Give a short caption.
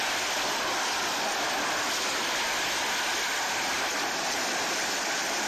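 Steady, loud grating rush of a refrigerator cabinet sliding over asphalt with a rider inside, unbroken throughout.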